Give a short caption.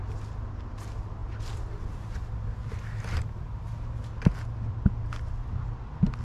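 Plastic bucket and lid being handled.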